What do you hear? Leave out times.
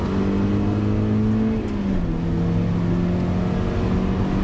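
Mazda MX-5 NB's four-cylinder engine running hard, heard from inside the cabin.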